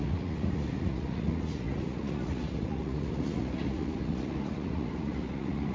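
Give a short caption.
Berlin U-Bahn F-series train pulling out of an underground station: a steady low rumble of wheels and running gear, with a few sharp clicks over the rails.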